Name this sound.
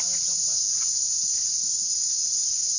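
insects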